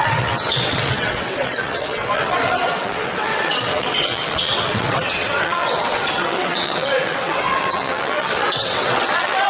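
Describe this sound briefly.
Live basketball game sound in a large indoor hall: crowd voices and shouting, with a ball bouncing on the court.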